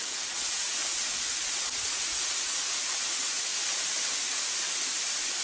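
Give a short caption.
Small waterfall pouring down a rock face into a pool: a steady, bright rush of falling and splashing water.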